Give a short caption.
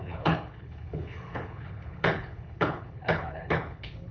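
Ping pong balls bouncing on a hard surface: about a dozen sharp clicks at irregular intervals.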